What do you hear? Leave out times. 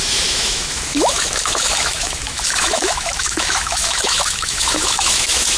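Small splashes and water drips in shallow lake water at the bank as a hooked trout is brought to a landing net.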